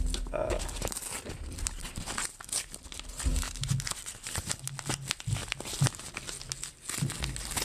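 Yellow padded mailer crinkling and crackling as it is handled and torn open by hand, an irregular run of sharp crackles with a few dull knocks.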